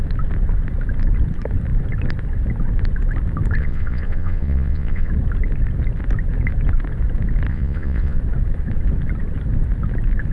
Joneliškės, Lithuania, river Viesa underwater
hydrophone in a stream of river Viesa